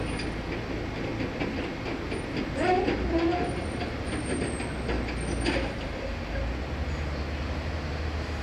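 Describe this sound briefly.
Heavy earthmoving machine's diesel engine running steadily.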